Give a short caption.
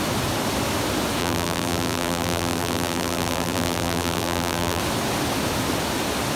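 Small waterfall cascading over rocks: a steady, unbroken rush of white water.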